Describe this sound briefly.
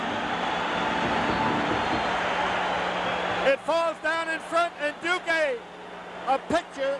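Arena crowd cheering after a home-team goal. The roar swells and eases through the stretch, with men's voices talking over it.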